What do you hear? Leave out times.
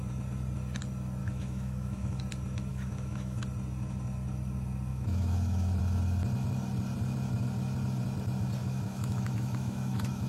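Steady low motor hum from the screen separator machine's vacuum pump, with a few light clicks as its knobs and fittings are handled.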